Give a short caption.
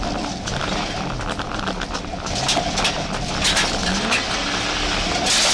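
Jeep Grand Cherokee rally 4x4 heard from inside the cabin, driven hard on a dirt stage: the engine revs rise and fall.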